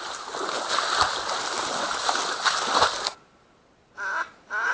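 Dense rustling and brushing through reeds with a few knocks, cutting off abruptly about three seconds in. After a moment of quiet, a duck quacks three times, about half a second apart.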